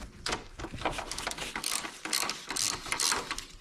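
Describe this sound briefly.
Ratchet wrench clicking in several runs as 8 mm bolts are backed out of a motorcycle's chrome front-wheel trim ring, with small metallic clinks of the loose bolts and trim being handled.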